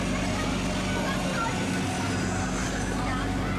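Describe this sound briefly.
Schwarzkopf Twister fairground ride running, a steady machinery hum under a constant mix of crowd voices.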